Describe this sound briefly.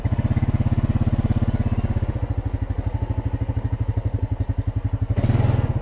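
Honda Rancher ATV's single-cylinder four-stroke engine running while riding: it starts at low revs.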